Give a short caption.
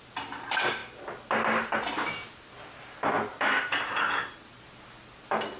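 China plates and saucers taken off a tray and set down one by one on a wooden table.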